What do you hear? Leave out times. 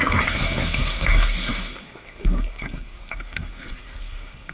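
Scuba diver breathing through a regulator underwater.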